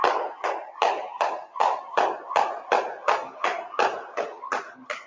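Jump rope skipping single unders: the rope slapping the floor and shoes landing with each jump, in a steady rhythm of about three strikes a second.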